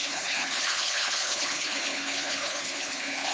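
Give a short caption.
Moto2 racing motorcycles with Triumph 765 cc three-cylinder engines running at high revs as they pass in a pack.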